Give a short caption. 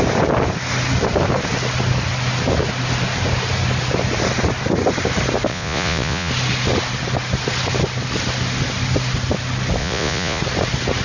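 A pontoon boat's motor running steadily under way, a low hum, with wind buffeting the microphone and water splashing against the hull in irregular slaps.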